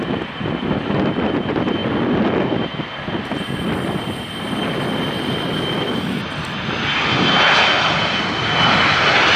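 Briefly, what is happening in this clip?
Boeing 737-500's CFM56-3 turbofan engines at takeoff power: a steady high whine over a rushing jet noise.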